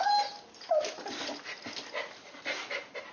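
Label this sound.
dog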